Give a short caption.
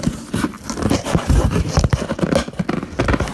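A cardboard shipping box being torn open and handled by hand close to the microphone.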